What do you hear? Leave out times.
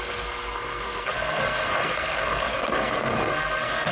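Electric hand mixer running, its beaters whipping a chocolate mixture in a stainless steel bowl.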